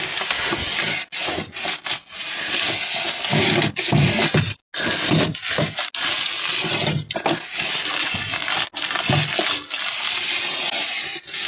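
Damp cloth wiping and rubbing over the plastic inner walls of a refrigerator: a faint, uneven rubbing with a louder swipe about three and a half seconds in.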